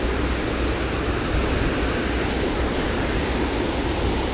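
Steady rush of flowing water, an even noise that holds the same level throughout.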